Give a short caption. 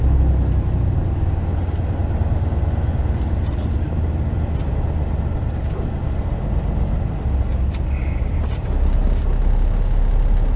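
Semi truck's diesel engine running inside the cab as the truck rolls slowly, a steady low rumble.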